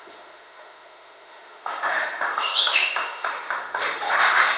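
Table tennis ball clicking back and forth in a rally, bats and table in quick alternation about four times a second, starting about two seconds in. Near the end there is a louder, denser stretch of noise.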